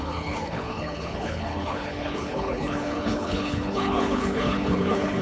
Rijeka, Croatia - Intro Outro 2017 - BEWARE LOUD AT 2:45min
Just walking through town on last day of 2016.
Radio Aporee 10 years celebration :)